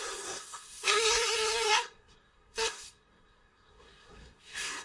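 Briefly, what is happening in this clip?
Air let out of an over-inflated latex balloon through its stretched neck, making the neck squeal.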